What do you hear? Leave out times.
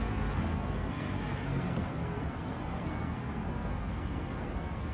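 City street traffic: a steady rumble of cars and vans passing on the road.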